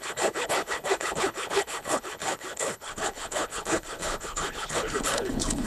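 Hand saw cutting through wood in quick, even back-and-forth strokes, about five a second, stopping about four and a half seconds in.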